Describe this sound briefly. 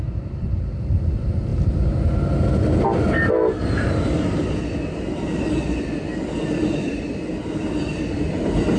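Amtrak Pacific Surfliner passenger train approaching and passing at speed, its rumble building steadily.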